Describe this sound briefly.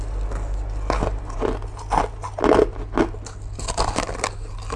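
A person biting into and chewing a clump of crushed ice: an irregular run of sharp crunches and cracks.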